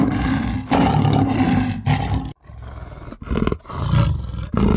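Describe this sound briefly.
A wild animal roaring.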